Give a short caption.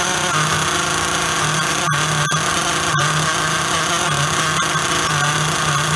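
Hyper 21 three-port nitro glow engine in a Hobao Hyper 7 TQ RC car, freshly re-pinched with a replacement head shim, on a test start.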